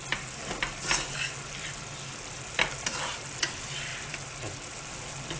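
Spatula stirring and turning vegetables in a hot frying pan, with irregular scrapes and taps against the pan and a light sizzle, over a steady low hum.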